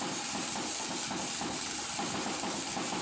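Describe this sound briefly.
Mikasa tamping rammer running at full work, its engine going steadily while the foot pounds rapidly and evenly into loose soil to compact it.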